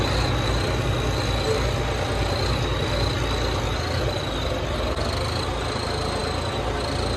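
Turbocharged John Deere 4x4 tractor's diesel engine running steadily under load while pulling a disc harrow, with a thin, high, steady turbo whistle that wavers slightly over a low engine rumble.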